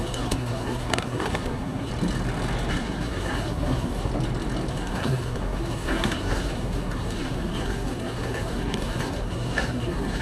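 Monark cycle ergometer being pedalled lightly with the resistance taken off for cool-down: a steady low hum of the flywheel and chain, with faint scattered ticks.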